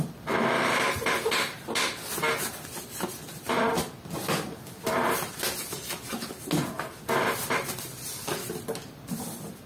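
Tarot cards being handled: a card set down on a wooden tabletop, then a thick stack of worn paper cards shuffled and rustled in the hands, giving an irregular run of short rustles and taps, with a longer rustle about half a second in.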